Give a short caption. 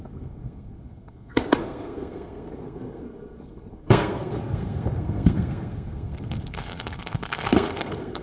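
Aerial fireworks shells bursting one after another.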